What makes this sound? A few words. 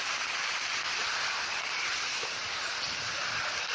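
ambient noise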